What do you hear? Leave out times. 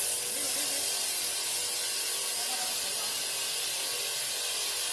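Three-spindle CNC wood turning lathe running and cutting spinning wood blanks into turned table legs: a steady hum under a loud hiss of cutting.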